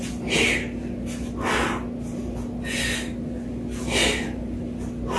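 A woman's breathing during a prone cobra lat pullback exercise: five short exhales, a little over a second apart, one with each pull of the elbows back.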